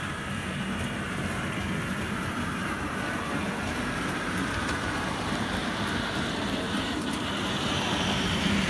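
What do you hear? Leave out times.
Model freight train running on the layout track.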